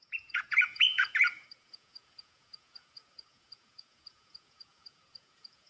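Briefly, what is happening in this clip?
Bulbul singing.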